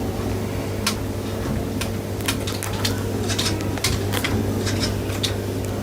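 Light, irregular clicks of keys being pressed, about a dozen over a few seconds, over a steady low hum.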